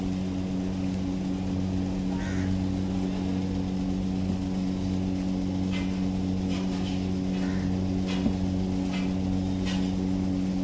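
Steady machine hum, a low drone that does not change, with a few faint ticks in the second half.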